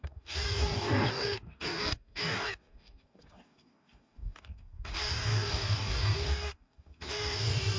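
DeWalt 20V cordless drill with a 1/4 inch bit boring bolt holes through a pontoon boat's carpeted deck for a trolling-motor mount. It runs in three short bursts, then two longer runs of a second or two each, the motor's whine holding a steady pitch.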